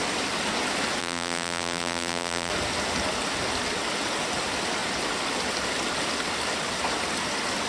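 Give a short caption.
A stream running steadily, an even rushing of water.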